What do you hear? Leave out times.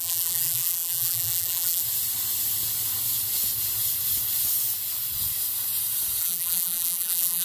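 Metal-cutting torch hissing steadily as it cuts a circle out of a steel sheet.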